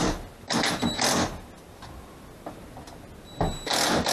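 Cordless drill running in short bursts, driving screws into an overhead sliding barn-door track: one burst at the start, two quick ones about a second in, and a longer one near the end.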